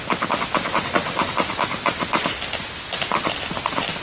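Light, quick clicking taps of a white Barry M nail art pen's tip being pressed down again and again, about five a second, thinning out to a few scattered clicks after about two and a half seconds.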